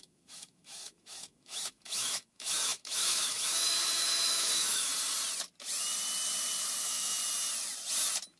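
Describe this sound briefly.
Cordless drill boring a screw hole into a small wooden block, started with a string of short trigger bursts that grow longer.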